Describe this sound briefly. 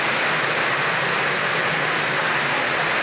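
Heavy rain pouring down, a loud steady hiss of rain falling on roofs and pavement.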